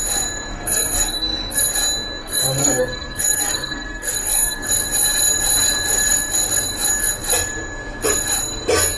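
A small metal bell ringing over and over, short high rings at an uneven pace of about two or three a second.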